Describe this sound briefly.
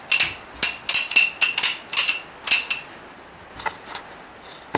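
Handmade walnut baby rattle shaken by hand, its loose maple and walnut pieces clacking against the wooden frame in a quick run of clicks.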